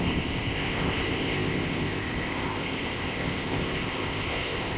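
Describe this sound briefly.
Bus engine running and road noise heard from inside the moving bus.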